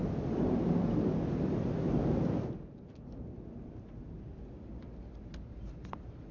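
A loud rushing, rumbling noise that cuts off abruptly about two and a half seconds in, followed by a quiet stretch with a few faint clicks.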